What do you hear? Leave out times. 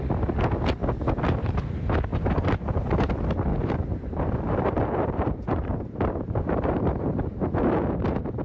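Wind buffeting the phone microphone on the open top deck of a moving double-decker tour bus, with road and vehicle noise underneath.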